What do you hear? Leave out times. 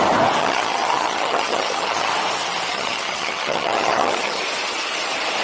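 Steady rushing noise of a BMX bike rolling along a grooved concrete bridge path, tyre roll on the deck blended with wind and passing traffic, with a few faint clicks.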